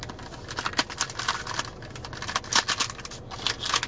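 Cardboard snack box being opened and handled: a run of irregular crinkles and clicks, with sharper snaps about a second in and near three seconds. A steady low hum runs underneath.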